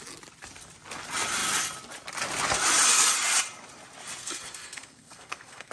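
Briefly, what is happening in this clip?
Clinking and scraping of kitchen utensils and dishes, coming in a few separate bursts.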